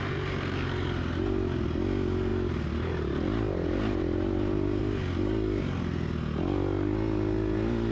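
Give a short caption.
Gas Gas EX250F dirt bike's 250cc four-stroke single-cylinder engine at race pace, its pitch rising and falling continuously with throttle and gear changes through the trail.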